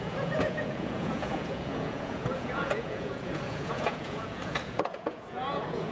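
Background chatter of onlookers over steady noise, with a few sharp clicks; the loudest click comes about five seconds in.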